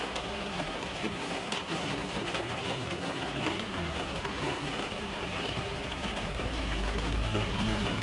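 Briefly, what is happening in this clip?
Steady rain falling on the roof and windshield of a car, heard from inside the cabin as an even hiss.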